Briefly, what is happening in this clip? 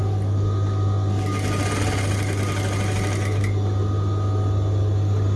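Singer 3191D200A sewing machine running continuously as it stitches a long straight seam along the fabric edge, with a steady low motor hum under the needle's rapid rattle.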